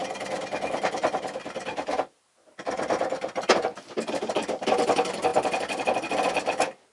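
Workshop press running with a fast, even whir as its ram comes down and presses the driven gear off a Makita GA5030 angle grinder's spindle. It stops briefly about one and a half seconds in, runs again until near the end, then stops, followed by a couple of light clicks.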